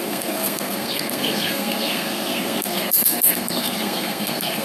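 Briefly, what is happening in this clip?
Ratcheting combination wrench from an Aiwa 40-piece socket set, turned by hand so its pawl clicks in the metal head.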